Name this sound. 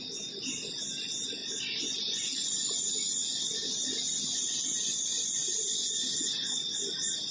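buzzing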